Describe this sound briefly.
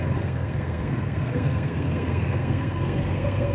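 John Deere Gator utility vehicle's engine running steadily under way, a low even drone with no change in speed.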